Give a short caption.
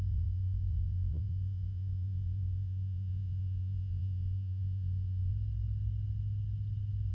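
Steady low hum and rumble heard underwater in a backyard fish pond, typical of the pond's pump and filtration running, with faint steady high-pitched whines over it.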